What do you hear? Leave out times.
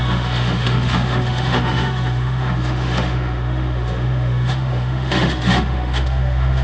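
Bobcat 763G skid steer's four-cylinder diesel engine running steadily as the machine drives and turns, with a few sharp knocks.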